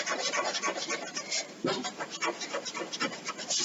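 Pencil scratching on paper in a run of short, irregular strokes, drawing lines.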